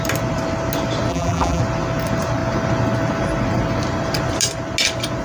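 A few light metallic clicks and taps from a hand tool working the wire terminals on a metal ceiling fan motor. Two faint ones come early and three sharper ones near the end, over a faint steady hum.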